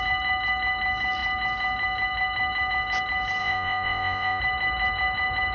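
Railway level-crossing warning bell ringing rapidly and evenly, about four strokes a second, as a train approaches.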